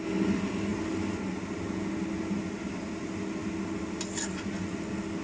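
Steady low machine hum, with a brief faint rattle about four seconds in.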